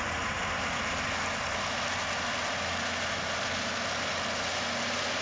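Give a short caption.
John Deere 9530 articulated tractor's diesel engine running steadily under load as it pulls a wide cultivator.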